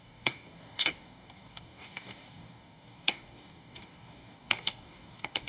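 Light, sharp clicks and taps at irregular intervals, a few early and a quick cluster near the end, from fingers handling a thin two-wire cable and the plastic case of a toy remote while tying a knot in the wire.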